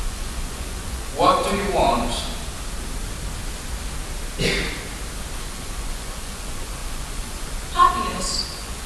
Düsseldorf, tanzhaus nrw, main stage, performance - düsseldorf, tanzhaus nrw, aufführung im grossen saal
tanzhaus nrw, at the main stage - sound of a dance performance
soundmap nrw: social ambiences/ listen to the people - in & outdoor nearfield recordings
24 January 2009